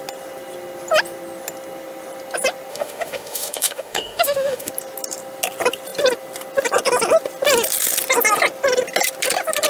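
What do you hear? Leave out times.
A utensil clicking and scraping against a glass mixing bowl as egg is beaten, in irregular bursts of clinks, with crinkling of plastic and paper bags being handled and emptied into the bowl. A faint steady hum runs underneath.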